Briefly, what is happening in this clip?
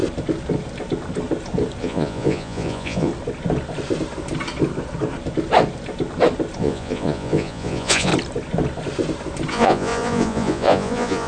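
Flies buzzing steadily in a swarm.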